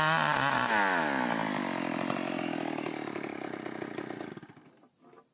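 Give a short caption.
Chinese-made two-stroke chainsaw running with its engine pitch wavering, as when ripping ulin (Borneo ironwood) planks. It holds a steady higher pitch briefly.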